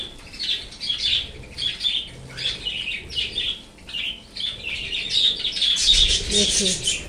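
Small aviary parrots, cockatiels among them, giving quick short chirps and squawks, several a second, growing into a busier chatter about five and a half seconds in as they squabble over a green leaf.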